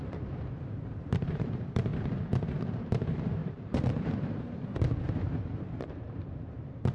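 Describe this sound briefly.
Daytime fireworks display.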